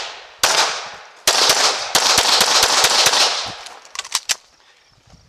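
CZ Tactical Sport Orange pistol firing: three shots about three-quarters of a second apart, then a fast string of shots, then a few fainter cracks near the end.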